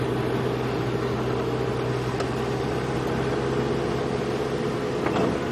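Safari game-drive vehicle's engine running steadily as it drives, a low, even hum, with a few short knocks or rattles near the end.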